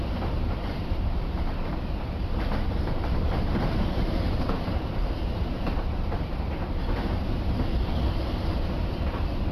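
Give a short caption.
Tobu Isesaki Line electric train running at speed, heard from inside the passenger car: a steady rumble of wheels on rail with the clickety-clack of rail joints.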